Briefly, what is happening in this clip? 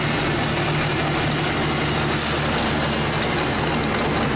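A Ford L9000 plow truck's diesel engine running steadily under load, heard from inside the cab. Over it runs a constant rushing noise from the plow and wing pushing snow.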